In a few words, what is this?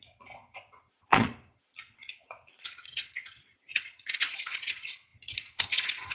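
card pack wrapper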